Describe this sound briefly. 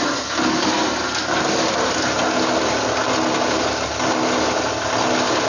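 Plastic bottle grinder running, its blades chopping PET bottles fed in by hand: a steady machine hum under a continuous crackling, clattering rush of plastic being shredded into flakes.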